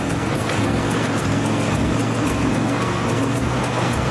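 Argo amphibious ATV's engine running steadily under load as the machine drives over rough, boggy ground, heard from on board: a constant low hum with a fast, even clicking over it.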